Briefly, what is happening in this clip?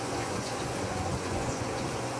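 Chicken pieces sizzling and bubbling in the hot oil of a commercial electric deep fryer: a steady, even noise.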